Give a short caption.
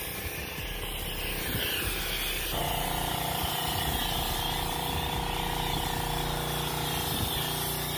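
Pressure washer running steadily while its foam cannon sprays snow foam onto a car.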